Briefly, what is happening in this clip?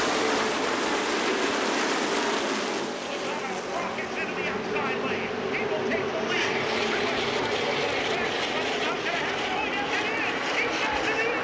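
A pack of NASCAR Cup stock cars' V8 engines passing the grandstand at racing speed, loud, their pitch bending as the cars go by.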